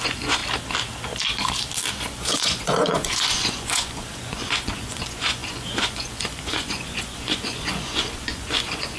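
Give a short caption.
A person chewing and crunching fresh leafy food close to the microphone: irregular wet crunches and mouth sounds.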